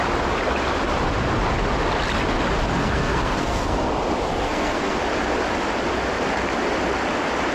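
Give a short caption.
Shallow stream rushing steadily over rocks.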